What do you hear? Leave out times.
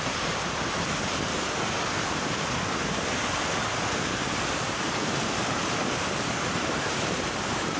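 Steady wash of sea waves with wind blowing across the microphone.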